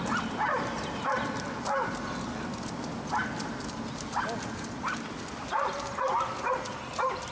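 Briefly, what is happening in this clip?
A dog barking repeatedly in short, sharp barks that come in bursts of several at a time, over a steady low background hum.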